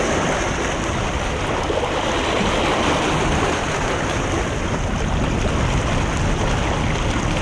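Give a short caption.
Small sea waves breaking and washing in.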